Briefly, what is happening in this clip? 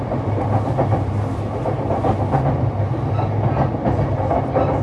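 E233 series 3000 subseries electric multiple unit running at speed, a steady rumble of wheels on rail with sharp clicks as the wheels cross rail joints.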